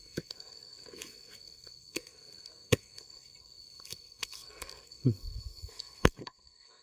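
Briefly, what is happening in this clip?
A small durian's spiky husk being pried and torn open by hand and machete among dry leaves, giving scattered sharp cracks, snaps and crunches. A steady high insect buzz runs underneath.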